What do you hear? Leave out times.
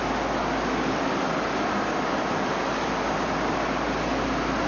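Wet-mix shotcrete nozzle on a Putzmeister spraying arm: compressed air blasting concrete onto tunnel rock as a loud, steady, unbroken rushing hiss.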